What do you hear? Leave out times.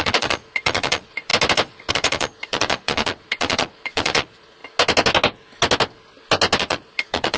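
Soft-faced mallet tapping repeatedly on the top of a metal bearing tube, driving a ball bearing into the tube against a heavy brass bar.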